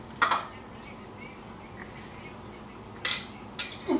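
Two short clatters of a food container or tableware being handled on a table, about half a second in and again a little after three seconds in, over a steady low room hum.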